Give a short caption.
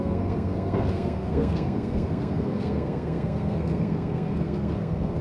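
City bus in motion, heard from inside the passenger cabin: a steady engine and drivetrain hum with road noise and light rattles, its pitch rising and falling as the bus speeds up and slows.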